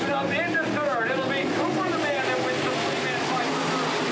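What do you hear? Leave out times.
Pack of dirt-track modified race cars running at speed, their engines rising and falling in pitch as they rev through the turns and pass by.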